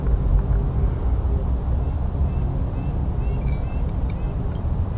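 Outdoor ambience between shots: a low steady rumble with faint, short bird chirps from about one and a half seconds in; no rifle shot.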